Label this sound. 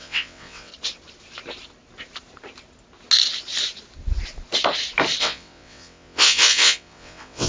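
door knob lock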